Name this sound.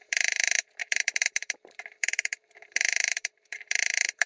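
knife chopping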